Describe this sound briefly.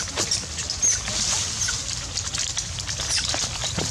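Macaque screaming in distress.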